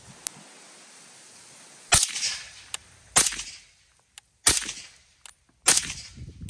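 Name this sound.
suppressed rifle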